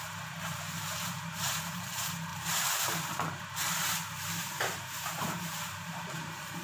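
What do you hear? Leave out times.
Thin plastic bag crinkling and rustling as it is crumpled in the hands and pulled off raw prawns.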